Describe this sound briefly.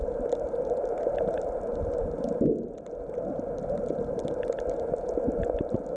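Muffled underwater sound picked up by a camera in a waterproof housing: a steady dull rush of water with irregular low thumps and knocks.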